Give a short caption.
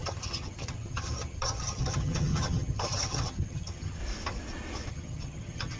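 Sharpie marker scratching and squeaking in short strokes on a steel roof panel as a circle is traced, with light clicks and rubs of the metal base plate held against the roof.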